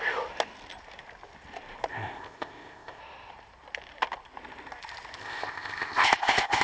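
Airsoft electric rifle firing a rapid burst of about ten shots in the last second, with scattered sharp clicks and a distant shout earlier.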